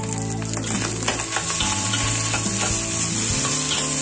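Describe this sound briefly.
Nasi goreng (fried rice) sizzling in a black wok while a metal spatula stirs, tosses and scrapes it, with many small clacks of the spatula against the pan.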